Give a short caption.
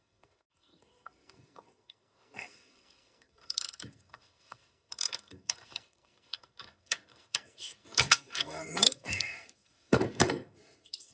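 Ratchet and cap-style oil filter wrench working a motorcycle's spin-on oil filter loose.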